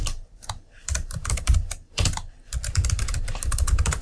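Typing on a computer keyboard: a run of irregular key clicks with a couple of brief pauses.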